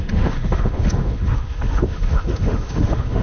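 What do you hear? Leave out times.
Wind buffeting and rumble on a camera harness worn by a running husky, with knocks and jostling from its stride.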